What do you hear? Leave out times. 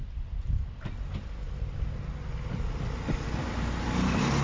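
Danish Y-tog diesel railcar (Lynette type) running close past.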